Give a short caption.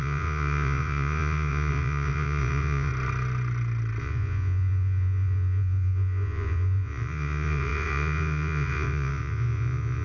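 Quad (ATV) engine running steadily.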